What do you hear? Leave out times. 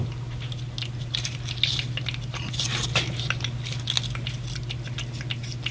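A cat licking and biting at Churu paste squeezed from a tube held to its mouth: faint, irregular wet clicks and smacks of tongue and teeth, over a steady low hum.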